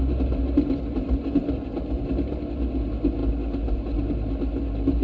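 Railroad speeder (track motorcar) under way on the rails, its small engine running steadily.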